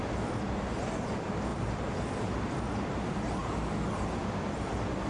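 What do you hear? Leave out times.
A steady, even rushing noise like static, spread across all pitches and unchanging in level throughout, with faint brief chirps high up.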